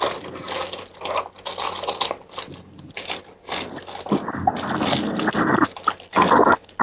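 Irregular crinkling and crunching as a plastic spice packet is handled and dried fenugreek leaves (kasuri methi) are crushed between the fingers, growing louder near the end.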